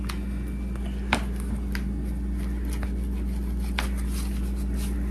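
Rapala fillet knife skinning a largemouth bass fillet on newspaper: faint scraping, with a few light clicks and paper rustles, over a steady low hum.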